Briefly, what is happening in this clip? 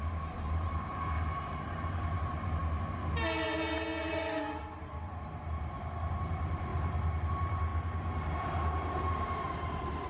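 WDG-4 diesel locomotive (EMD 16-cylinder two-stroke) running through at speed, sounding its air horn.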